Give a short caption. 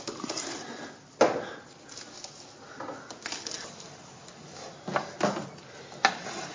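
Old windshield rubber weatherstrip being pulled and torn out by hand around the glass of a squarebody Chevy Suburban: irregular scraping and crackling with a few sharp knocks.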